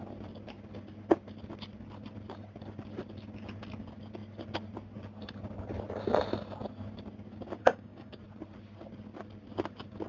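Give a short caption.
Close-miked chewing and crunching of a mouthful of food, with wet mouth clicks and a few sharp louder snaps, over a steady low hum.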